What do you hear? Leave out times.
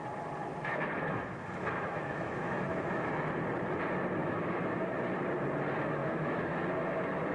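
Subway train running, its rumble with a steady whine growing louder.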